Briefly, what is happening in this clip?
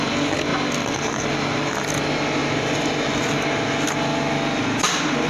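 A steady mechanical hum, like a running engine or machine.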